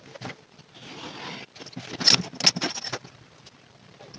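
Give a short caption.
A utility knife cutting leather along a steel ruler on a cutting mat, with faint scraping.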